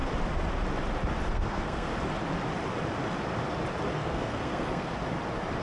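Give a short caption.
River water rushing over rocky riffles, a steady noise.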